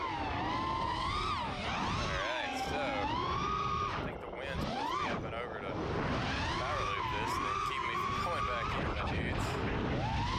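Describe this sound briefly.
FPV freestyle quadcopter's brushless motors and propellers whining, the pitch swooping up and down over and over as the throttle is worked, with a low rumble of wind underneath.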